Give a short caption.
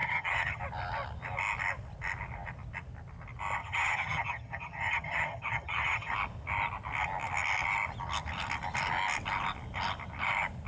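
A flock of greater flamingos calling.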